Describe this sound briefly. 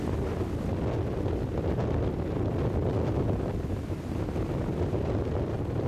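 Wind buffeting the camera microphone in a steady low rumble, over small waves washing in and out on a sandy shore.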